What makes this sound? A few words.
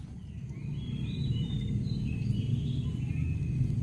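fish splash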